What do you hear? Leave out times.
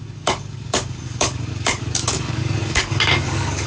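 Hand hammer forging a red-hot knife blade on a steel post anvil.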